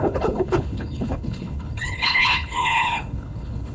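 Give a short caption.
Chickens clucking as they forage.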